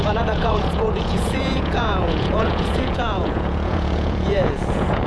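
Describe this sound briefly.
Motorcycle engine running steadily as the bike rides along, with wind buffeting the microphone.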